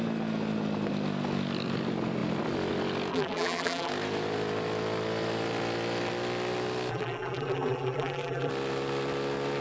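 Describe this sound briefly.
Motor vehicle engine running over a steady low hum.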